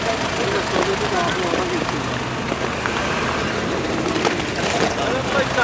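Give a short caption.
Engines of off-road SUVs idling steadily.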